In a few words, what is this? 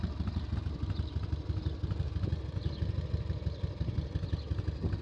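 motorcycle engine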